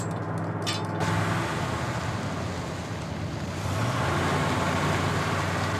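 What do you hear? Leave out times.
Emergency vehicle's two-tone siren, alternating between a high and a low pitch.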